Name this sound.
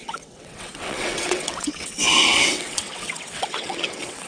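breathing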